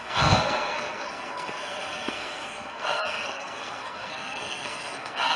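A person's breathing close to the microphone: three audible breaths spaced a couple of seconds apart, over a faint steady hiss, with one small sharp click near the middle.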